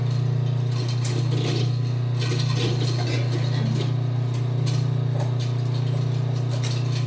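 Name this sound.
food processor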